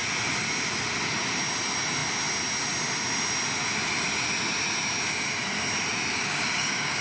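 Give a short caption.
Boeing 737-300's CFM56 turbofan engines running at ground idle.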